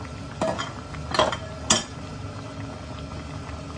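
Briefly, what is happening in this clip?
Braised mackerel broth boiling steadily in a pot on a gas stove, the bubbling that marks the simmer while the fish soaks up the seasoning.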